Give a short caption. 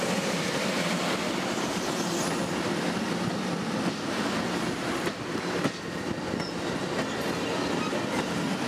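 Amtrak passenger coaches rolling past close by: a steady rumble and rattle of steel wheels on the rails.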